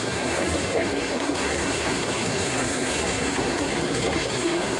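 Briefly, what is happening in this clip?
A heavy grain train's loaded covered hopper cars rolling past at close range: steel wheels running over the rails with a steady, loud clickety-clack and rumble.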